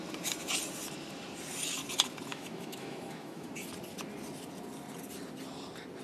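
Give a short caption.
Scattered light clicks, taps and scrapes of small objects being handled.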